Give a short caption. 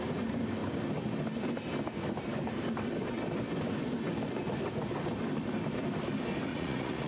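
Passenger train coaches running past at speed on the near track: a steady, unbroken rolling rumble of steel wheels on the rails.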